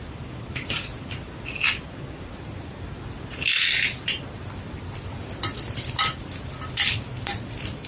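A small plastic charm container being opened, with a short noisy rasp about three and a half seconds in. Then a quick run of light clicks as small plastic beads, rhinestones and charms are dropped into a glass dish of clear slime.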